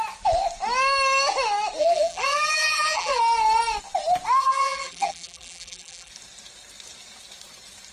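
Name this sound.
child crying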